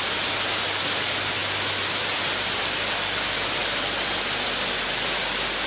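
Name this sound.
water fountain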